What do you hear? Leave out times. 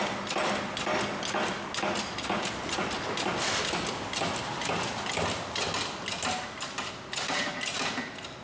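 Hydraulic shop press being pumped to push an old wheel bearing out of a hub carrier.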